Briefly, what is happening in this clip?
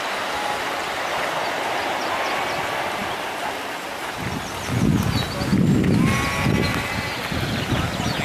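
Sheep bleating several times, short wavering calls.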